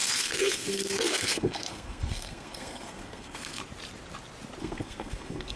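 Food-preparation handling noises: a loud crackly rustle for about the first second and a half, then fainter rustles and light clicks.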